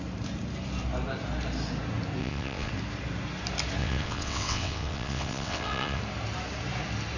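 Crispy battered fried chicken wings being bitten and chewed, with a few sharp crunches, over a steady low background rumble.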